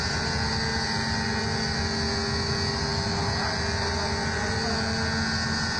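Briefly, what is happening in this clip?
Semi-trailer lorry's diesel engine running as the truck creeps and manoeuvres. It is a loud, steady drone with a few held tones.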